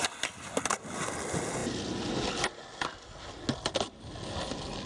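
Skateboard wheels rolling on asphalt, with several sharp clacks of the board striking the ground.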